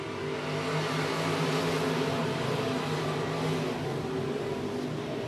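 A pack of IMCA stock cars racing on a dirt oval, their V8 engines running at speed together. The sound swells a little about a second in as the field passes close by, then eases.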